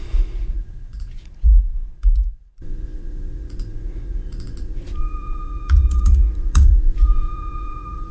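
Scattered keystrokes and clicks on a computer keyboard, typing numbers into a field: a few taps about one and a half seconds in and a loudest cluster of knocks and a sharp click around six and a half seconds in. A faint steady hum lies underneath.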